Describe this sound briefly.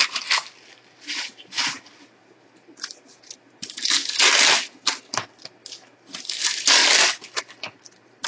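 Panini Prizm retail foil card packs being torn open one after another.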